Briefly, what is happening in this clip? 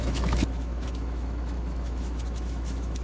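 Garden snips clipping dried onion stalks and roots, with sharp clicks and the knock of onions dropping into a plastic bucket.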